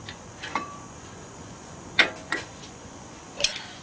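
Light metallic clinks and taps of disc brake pads and tools being handled at the caliper, four or five separate knocks with the loudest about two seconds in.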